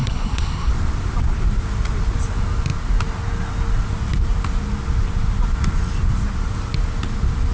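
A soccer ball being struck and caught by goalkeepers' gloves: about ten sharp thumps at irregular intervals, over a steady low rumble.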